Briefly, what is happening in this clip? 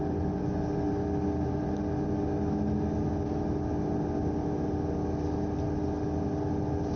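Z2N electric multiple unit Z 20788 standing at the platform, its on-board equipment humming steadily with several held tones.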